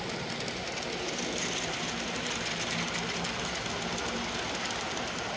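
Model train locomotives and freight cars running around a layout: a steady mechanical hum and rattle of small electric motors and wheels on the rails, with fine ticking throughout.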